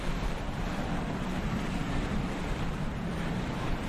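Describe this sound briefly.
Wind buffeting the microphone over the rush of waves and surf at the inlet, loud and steady.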